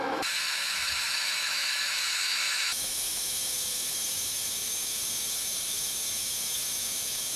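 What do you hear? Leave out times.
Metal lathe turning a metal tube, the cutting tool taking chips off the spinning workpiece: a loud, steady, high-pitched cutting noise with a few thin steady tones.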